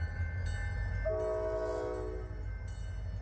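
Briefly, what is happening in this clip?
Diesel freight locomotive's air horn sounding the grade-crossing signal: long, long, short, long. Under it is the steady low rumble of the passing train.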